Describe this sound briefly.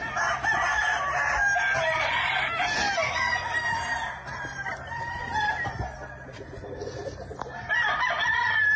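Gamefowl roosters crowing across the yard.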